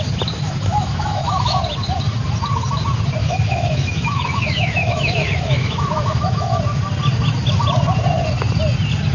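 Birds calling in short, repeated chirping notes, with a run of quick falling chirps about halfway through, over a steady low hum.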